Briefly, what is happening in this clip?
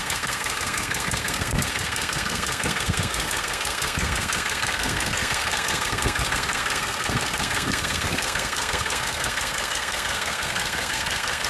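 Massey Ferguson 231 tractor's three-cylinder diesel engine running as the tractor is driven.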